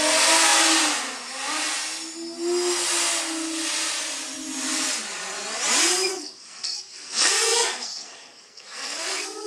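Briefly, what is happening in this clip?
Electric motors and propellers of a 450-size quadcopter on a 4S LiPo whining in repeated throttle bursts, the pitch rising and falling as it is punched up and chopped through flips.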